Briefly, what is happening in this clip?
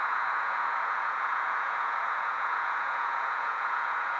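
Model railway freight wagons rolling past on the track, a steady even rushing hiss from wheels on rails.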